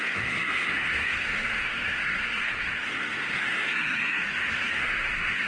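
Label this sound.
river rapids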